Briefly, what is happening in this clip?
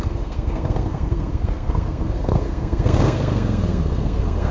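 2001 Harley-Davidson Heritage Softail's Twin Cam V-twin running at idle.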